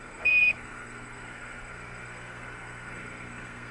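A single short beep, about a quarter second long, just after the start: the Apollo Quindar tone that marks the end of Mission Control's radio transmission to the astronauts. After it comes a steady, faint radio hiss with a low hum.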